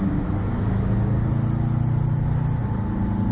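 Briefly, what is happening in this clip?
Vehicle engines running over a steady background noise.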